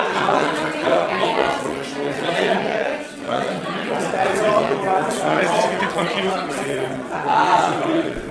Contades, Strasbourg, France - LaTaverneFrançaise
dans le bar LaTaverne à Strasbourg le 18 Mars 2014 au soir
18 March 2014